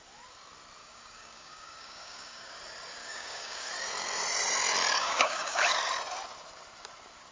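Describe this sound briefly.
Brushless electric motor of an electric-converted Protech Phaser RC buggy (1800kv motor on 4-cell LiPo) whining as the throttle is worked, its pitch rising and falling with speed, over the hiss of tyres churning through snow.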